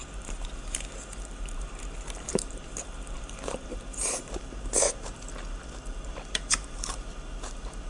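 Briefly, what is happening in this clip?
Close-miked eating: irregular, sharp crunches as crisp kerupuk crackers and vegetable salad in peanut sauce are bitten and chewed.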